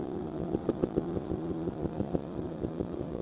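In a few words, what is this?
motorcycle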